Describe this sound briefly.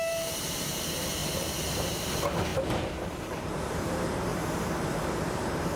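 KiHa 66 diesel railcar's double-leaf side door opening.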